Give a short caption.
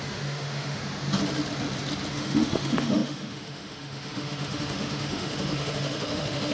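Industrial lockstitch sewing machine fitted with a gathering foot, stitching fabric.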